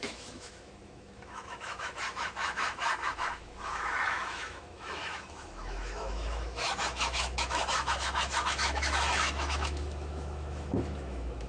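Tip of a squeeze bottle of liquid craft glue scraping over paper in quick back-and-forth strokes as glue is spread, in two stretches of rasping. A single sharp knock comes near the end.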